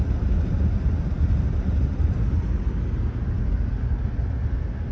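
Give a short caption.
Steady road and tyre noise of a car driving at highway speed, heard inside the cabin as a low rumble.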